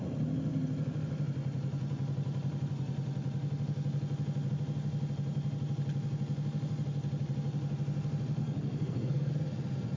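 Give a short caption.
A vehicle engine running at a steady speed: an even, low hum that barely changes.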